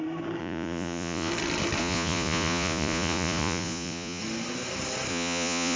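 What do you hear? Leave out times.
Two turbocharged drag-racing cars, a Volkswagen Santana 4x4 and a Chevrolet Marajó, revving and accelerating hard, their engine pitch rising and falling.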